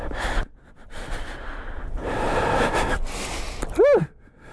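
A man breathing hard and panting, out of breath from scrambling up a steep rocky slope on foot, with a short voiced grunt or gasp about four seconds in.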